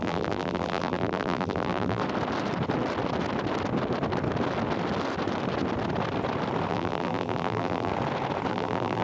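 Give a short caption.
Motorcycle riding at road speed: steady wind rush on the microphone mixed with the engine's drone.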